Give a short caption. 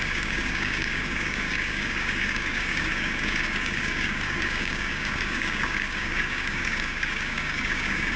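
Underwater ambient noise of the sea heard through a camera housing.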